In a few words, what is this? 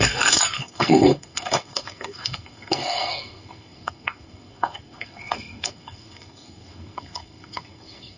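packaging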